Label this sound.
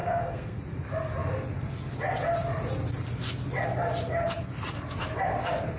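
dog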